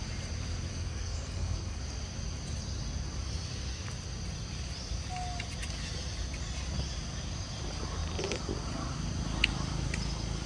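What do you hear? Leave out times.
Outdoor background noise: a steady low rumble with a faint, steady high insect drone.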